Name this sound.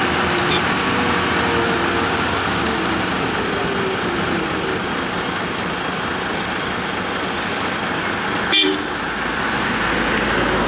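truck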